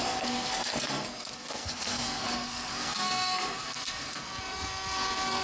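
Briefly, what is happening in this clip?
SYP4506 rice cake popping machine cycling as it puffs Thai rice into chips.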